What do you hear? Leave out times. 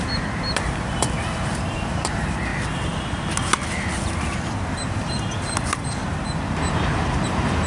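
Steady low rumble of outdoor background noise, with about six short sharp clicks at uneven intervals.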